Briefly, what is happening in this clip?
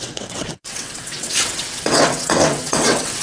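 Sliced onions and green chillies sizzling in hot oil in a metal karahi, stirred with a metal ladle that scrapes against the pan in repeated strokes. A sharp knock opens the sound, the loudest moment.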